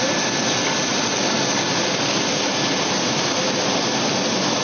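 Automatic rollover car wash running: its rotating brushes scrubbing a car under water spray, a steady rushing noise with a faint constant whine.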